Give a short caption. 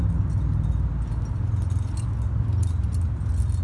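Metal climbing gear, carabiners and cams on a harness rack, clinking and jingling in irregular small clicks over a steady low rumble.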